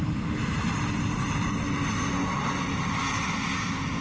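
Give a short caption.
Boeing 747-400ERF freighter's four jet engines on the landing rollout.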